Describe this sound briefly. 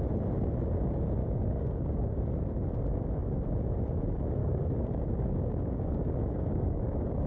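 Yamaha V-Max 1200's V4 engine running at a steady cruise, mixed with steady wind rush on the microphone as the motorcycle rides along.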